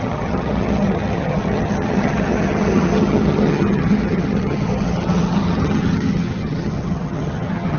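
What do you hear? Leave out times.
Boeing 787-9 Dreamliner's Rolls-Royce Trent 1000 engines at takeoff thrust through the takeoff roll and lift-off.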